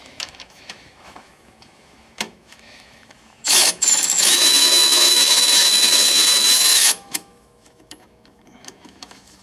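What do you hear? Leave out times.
Scattered small clicks and knocks of tools being handled.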